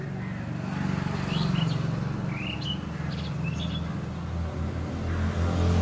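Outdoor street ambience: a motor vehicle's engine runs with a steady low hum that grows louder toward the end, while birds chirp in short calls over it in the first half.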